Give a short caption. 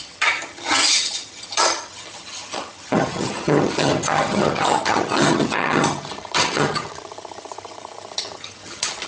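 Wooden boards and parts of a homemade drill-lathe jig being handled on a tabletop.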